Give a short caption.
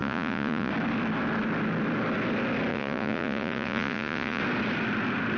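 Racing car engine running at speed, a steady, unbroken engine noise.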